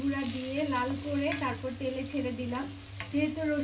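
Garlic cloves sizzling in hot oil in a non-stick wok while a wooden spatula stirs them. A steady hum and a wavering pitched sound run over the frying throughout.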